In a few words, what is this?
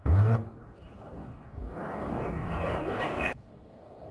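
aircraft cannon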